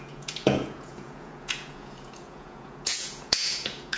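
A few brief rustling noises and one sharp click, with quiet room tone in between.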